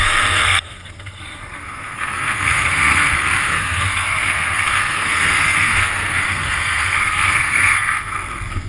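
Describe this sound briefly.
Steady rushing hiss of riding fast over crusty, wind-packed snow, with wind buffeting the microphone.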